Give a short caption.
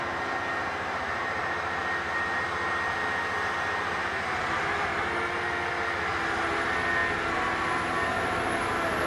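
Liebherr HS 8300 HD hybrid dragline running steadily while its upper structure swings, a continuous machine drone of engine and drives.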